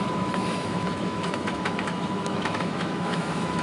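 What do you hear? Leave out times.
Steady low drone of the ship's machinery heard on the bridge.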